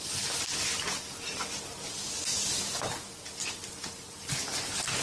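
Plastic binder sleeve pages of a trading-card binder being handled: faint rustles and small ticks, then a louder brief swish as a page is turned about five seconds in.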